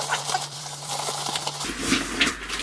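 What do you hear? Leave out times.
Rummaging through a nylon sports bag: scattered rustling and crinkling of the bag and its contents.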